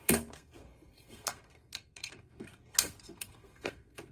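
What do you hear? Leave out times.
Hard plastic clicks and knocks of a distributor cap being worked loose with a screwdriver and handled, the plug leads shifting.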